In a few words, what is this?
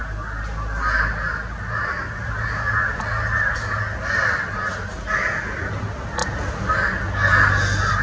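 bird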